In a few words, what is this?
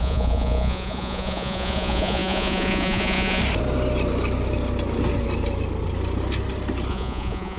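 tractor engine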